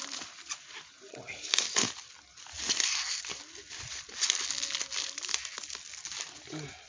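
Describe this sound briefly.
Plastic wrapping and packing tape crinkling and tearing as a parcel is pulled open by hand, in irregular bursts with a few sharp cracks.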